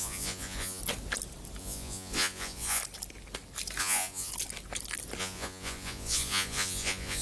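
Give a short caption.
A person biting and chewing crunchy food close to the microphone: a dense, irregular run of crisp crunches and crackles.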